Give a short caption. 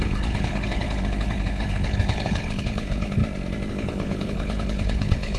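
Gas chainsaw running steadily at high revs, with a few sharp knocks along the way.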